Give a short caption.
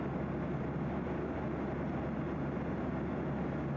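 Steady cabin noise of a Boeing 737-800 in flight: the even rush of airflow over the fuselage mixed with the low drone of its CFM56 turbofan engines, unchanging throughout.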